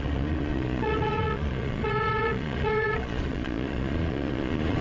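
Three short blasts of a vehicle horn, each on the same single pitch, about a second apart, over steady low traffic and engine rumble heard from inside a car's cabin. Near the end the car's engine note rises as it picks up speed.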